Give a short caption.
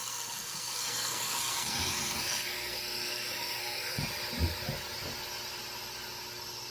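Pneumatic rosin press starting its press.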